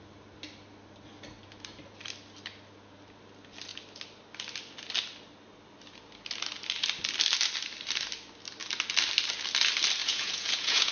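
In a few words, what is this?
plastic wrapper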